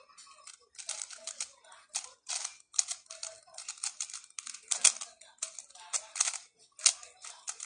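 GAN 354 M magnetic 3x3 speedcube being turned fast by hand during a speed-solve: bursts of rapid plastic clicking and clacking as the layers turn, with a single sharper click about seven seconds in.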